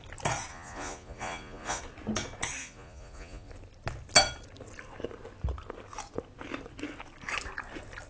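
Close-miked mukbang eating: two people chewing and biting into spicy Samyang noodles and a chicken leg, with many irregular sharp clicks and crunches, the loudest about four and a half seconds in. The sound cuts off abruptly near the end.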